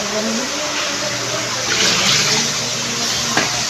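Water sloshing and dripping as raw squid is rinsed by hand in a basin and lifted out into a plastic colander, with a short knock about three and a half seconds in.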